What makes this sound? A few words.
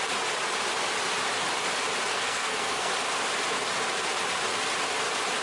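waterfall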